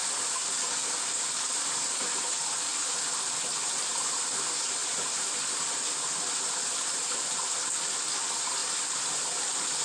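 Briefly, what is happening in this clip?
Bathtub tap running steadily, a constant rush of water as the tub fills.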